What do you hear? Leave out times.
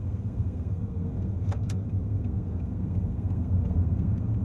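Compact car running on the road, heard inside the cabin as a steady low engine and road rumble.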